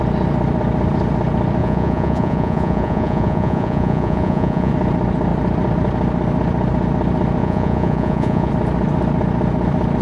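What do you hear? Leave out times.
2001 MCI D4000 coach's Detroit Diesel Series 60 engine running at a steady pitch: a constant, even drone with no revving.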